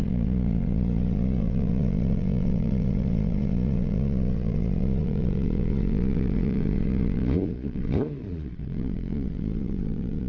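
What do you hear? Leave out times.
Suzuki GSX-R1000R's inline-four engine, breathing through an aftermarket exhaust can, idling steadily.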